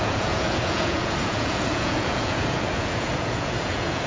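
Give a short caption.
CSX double-stack container freight train rolling past, a steady loud rumble and rattle of wheels on rail.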